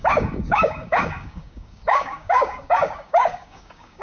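Karelian bear dog barking at a bear: a string of about eight sharp barks, each dropping in pitch, with a short pause about one and a half seconds in.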